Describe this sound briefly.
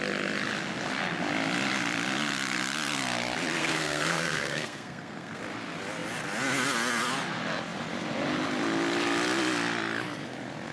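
Several motocross bikes racing on a dirt track, their engines revving hard and rising and falling in pitch through the corners.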